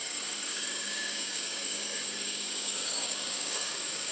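Steady outdoor background hiss with a continuous high-pitched whine and a faint low hum underneath.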